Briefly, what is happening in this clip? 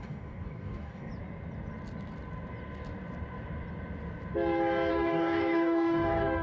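Train horn sounding over the steady rumble of a passing train.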